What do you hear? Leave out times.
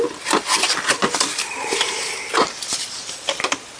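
Cardboard box and plastic packaging being handled: rustling, scraping and scattered small clicks as the box is opened and a foam insert lifted out.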